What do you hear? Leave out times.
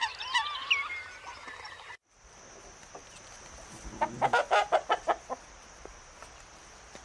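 A run of fast, evenly spaced clicks.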